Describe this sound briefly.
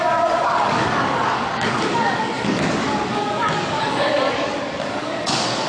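Sound of a youth basketball game in a gym: children's voices calling out over dull thuds of the ball bouncing.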